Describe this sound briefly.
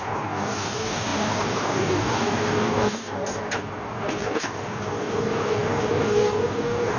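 Steel spatula scraping and sweeping across a hot flat-top dosa griddle, with a steady hiss from the hotplate. A low steady hum runs underneath.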